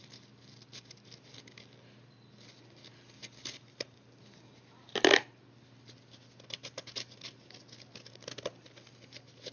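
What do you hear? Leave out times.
Soft blended ice, pressed into small chunks, crunching.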